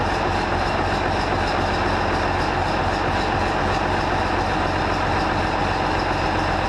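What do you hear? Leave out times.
Case 2090 tractor's six-cylinder diesel engine running steadily just after starting, now that air has been bled out of its newly replaced fuel filters.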